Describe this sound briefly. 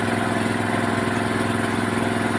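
An engine idling steadily, an even, unchanging drone.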